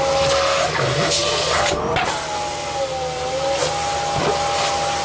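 Vacuum cleaner running with a steady whine and rushing air as its nozzle is worked over mink fur. There is a sharp click about two seconds in, and the motor begins to wind down, falling in pitch, at the very end.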